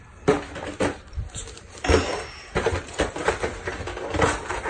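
Plastic Benson ventriloquist-dummy action figure being handled and its jointed legs worked, giving irregular clicks and light knocks with some rustling.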